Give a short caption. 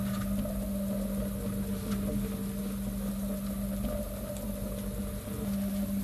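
Prusa i3 MK3 3D printer running a print: its motors hum, with a steady fan-like hiss behind them.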